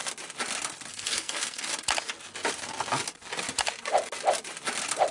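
Latex modelling balloons rubbing and crinkling, with three short squeaks near the end.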